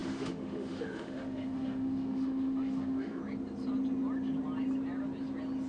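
A machine running with a steady drone at one unchanging pitch.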